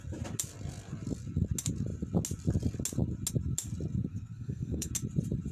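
Two metal-wheeled Beyblade spinning tops, L-Drago Destroy F:D and Diablo Nemesis X:D, rattling as they spin across the stadium bowl, with repeated sharp clicks as they strike each other.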